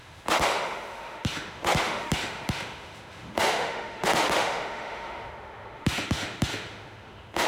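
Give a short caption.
Turf War Brothers multi-shot firework cake firing shot after shot.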